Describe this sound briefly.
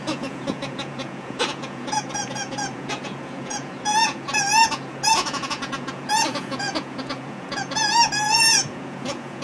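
Rubber squeaky dog toy squeezed over and over by a labradoodle puppy's chewing. Many short squeaks wobble up and down in pitch.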